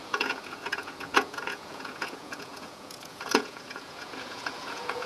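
Scattered light clicks and taps of a hand tool and metal fittings being worked under the car as the fuel line is taken off the gas tank, with a few sharper clicks among them.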